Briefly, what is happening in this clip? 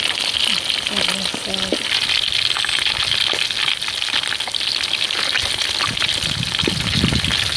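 Whole fish frying in hot oil in a metal wok, a steady sizzle, with a metal spatula scraping and knocking against the wok as the fish are turned.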